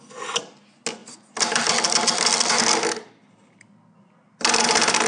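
Sonic Bomb alarm clock's bed-shaker puck vibrating in on-and-off pulses, a strong rattling buzz against wood. There is a brief burst near the start, then two buzzes of about two seconds each with a pause between them.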